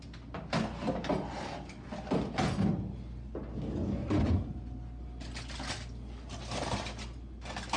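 A foil-covered metal roasting pan lifted out of an electric oven and set down on the stovetop with several clunks and knocks, the loudest about two and a half seconds in and a heavier thump about four and a half seconds in. Then aluminium foil crinkles as it is pulled back from a roast turkey.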